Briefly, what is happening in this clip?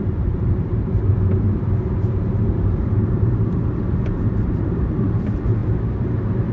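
Steady low road rumble of a car cruising on a highway, engine and tyre noise heard from inside the cabin.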